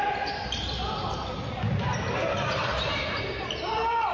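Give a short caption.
Basketball being dribbled on a hardwood gym floor, with the chatter of many spectators' voices echoing in a large gymnasium.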